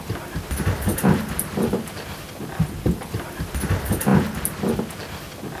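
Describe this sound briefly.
A small dog and its handler moving about on a carpeted floor.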